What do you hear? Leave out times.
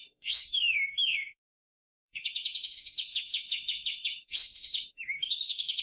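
Olive-winged bulbul (kapas tembak) singing: long phrases of rapid chattering notes mixed with quick rising and falling whistles, repeated phrase after phrase with short pauses between.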